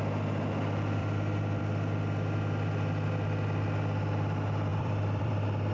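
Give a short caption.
Dodge Ram's 24-valve Cummins 5.9-litre inline-six turbodiesel pulling the truck along the road, heard from inside the cab.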